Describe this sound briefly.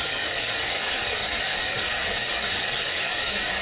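Alarm of an RF/microwave detector sounding as a steady high-pitched hiss, set off by the radio-frequency field of a ferrite core resonating at about 1.1 MHz.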